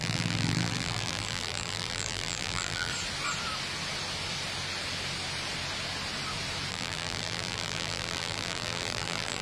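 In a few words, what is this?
outdoor ambience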